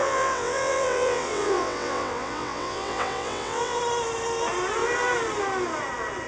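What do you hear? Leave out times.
Electric drive motors and gearing of a model Marion 182M rope shovel whining as it hoists and swings its dipper. The pitch rises and falls in several swells as the motors speed up and slow down.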